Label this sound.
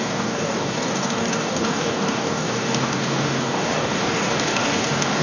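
bird splashing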